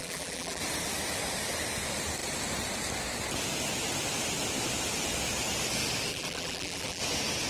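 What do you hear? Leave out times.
Mountain river rushing over rocks in a steady roar of white water.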